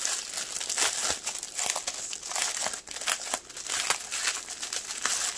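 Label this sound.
plastic bag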